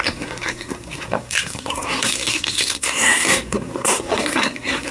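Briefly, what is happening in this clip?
Close-miked mukbang eating: a person chewing and biting food.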